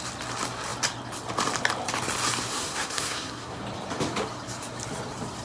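Paper and plastic rustling and crinkling as sleeved photos are slid out of a padded mailer: a quick run of small crackles that thins out over the last couple of seconds.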